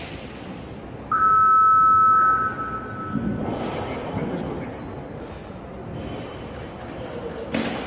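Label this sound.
timer beep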